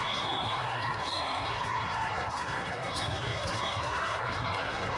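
Busy ambience of a large hall with several volleyball games going on: balls thudding on hands and floor from many courts, short high squeaks, and a steady wash of crowd chatter.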